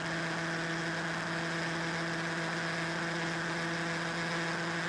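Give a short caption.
Motorcycle engine running at a steady cruising speed on the highway.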